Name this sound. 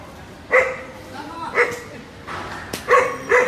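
dog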